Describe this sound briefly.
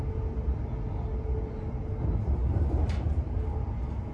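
Interior running noise of a Class 720 electric multiple unit moving along the line: a steady low rumble of wheels on rail.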